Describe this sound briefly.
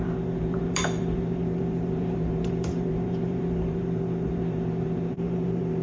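Steady low machine hum with several held tones, like a kitchen appliance running.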